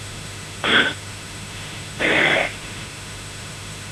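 Two short audible breaths in a pause in the conversation, one about a second in and a slightly longer one a little past two seconds.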